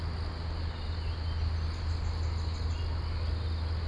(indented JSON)
{
  "title": "水上, 埔里鎮桃米里, Taiwan - In the woods",
  "date": "2016-04-19 06:08:00",
  "description": "In the woods, Traffic Sound, Bird sounds, Crowing sounds",
  "latitude": "23.94",
  "longitude": "120.92",
  "altitude": "542",
  "timezone": "Asia/Taipei"
}